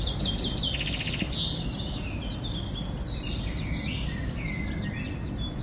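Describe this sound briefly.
Songbirds chirping and singing in short, rapid trills over a faint steady background.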